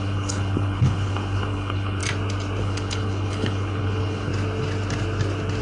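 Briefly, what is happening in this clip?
Scattered light clicks and ticks of a small screwdriver working the screws of a laptop's bottom cover as they are driven back in, over a steady low hum.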